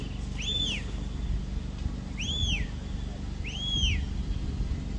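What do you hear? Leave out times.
Shrill whistled commands of the kind used to direct a herding dog.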